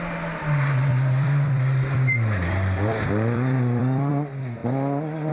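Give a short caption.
Off-road rally car engines revving hard, the pitch climbing and dropping back over and over with throttle and gear changes, across several passes.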